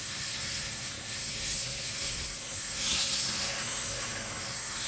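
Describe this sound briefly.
Align T-Rex 250 electric RC helicopter in flight: a steady whine from its motor, gears and rotors, the pitch sliding up and down again and again as it manoeuvres. Wind noise runs underneath on the microphone.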